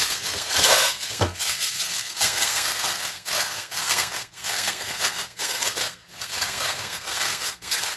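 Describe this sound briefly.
Aluminium kitchen foil crinkling and rustling as a sheet is pulled off the roll and pressed down around the rim of a baking pan, with short pauses between handfuls.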